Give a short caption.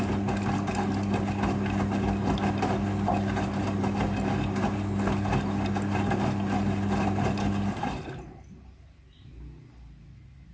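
Midea front-loading washing machine turning its drum during the rinse cycle.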